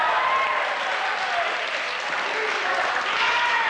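Wrestling crowd clapping and shouting together, a steady din of many voices over applause.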